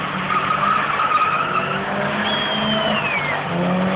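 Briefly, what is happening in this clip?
Cars drifting: engines revving hard.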